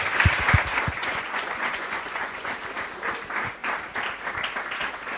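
Audience applauding. A few loud close handclaps come at first, then the applause thins out after about a second and a half into scattered claps that die away.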